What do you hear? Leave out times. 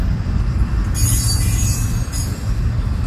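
Double-stack intermodal freight train rolling past: a steady low rumble of wheels on rail.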